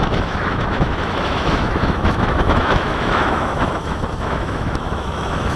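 Wind buffeting the microphone in a steady rush, over the running of a fire tanker's engine and pump and the hiss of a hose jet spraying water onto burning ground.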